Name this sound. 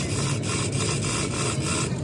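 filing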